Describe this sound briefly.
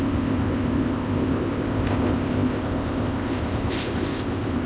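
Komatsu PC200 hydraulic crawler excavator's diesel engine running steadily, a constant, even hum with no revving.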